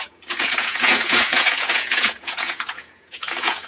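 Small clear plastic zip bags of diamond painting drills crinkling and rustling as a joined strip of them is handled, in uneven bursts with brief pauses.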